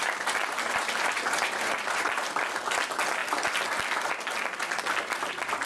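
Audience applauding, a dense clapping that slowly fades and thins toward the end.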